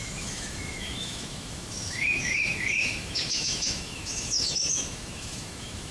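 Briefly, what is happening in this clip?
Woodland songbirds singing.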